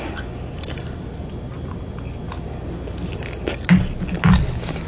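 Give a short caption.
Close-miked, quiet chewing of a forkful of chili cheese fries: scattered soft, wet mouth clicks and smacks.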